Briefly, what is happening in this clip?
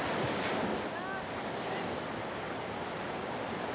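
Ocean surf.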